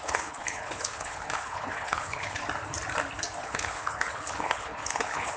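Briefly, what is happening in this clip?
Rain falling on broad plant leaves and wet ground: a steady hiss full of many small, scattered drop hits.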